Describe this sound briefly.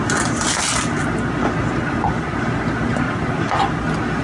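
Kitchen knife cutting on a plastic chopping board.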